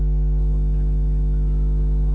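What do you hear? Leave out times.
Steady electrical mains hum, low and unchanging, with a thin buzz of higher overtones above it.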